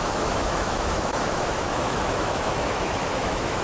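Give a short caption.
Waterfall and whitewater rushing close by: a loud, steady roar of falling and churning water.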